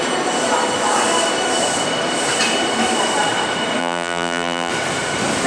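Electric commuter train pulling out along a station platform: steady rolling wheel and running noise with a thin, steady high-pitched squeal over it.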